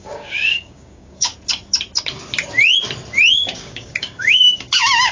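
Indian ringneck parakeets calling: about five short whistles, each rising in pitch, with a few sharp clicks in between. Near the end comes a wavy, meow-like call.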